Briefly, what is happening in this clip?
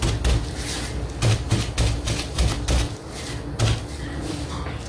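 Paint-loaded bubble wrap dabbed over and over onto a wooden windmill cut-out on a table.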